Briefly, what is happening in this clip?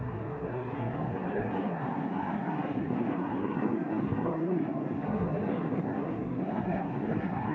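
Harrier jump jet's Rolls-Royce Pegasus engine running at high thrust as it lifts off and flies away: loud, steady jet noise.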